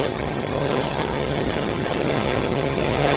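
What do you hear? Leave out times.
Coach wheels of an Indian Railways AC express squealing against the rails as the train pulls out of a station, the high squeal coming in two spells over the running rumble and clack of the wheels.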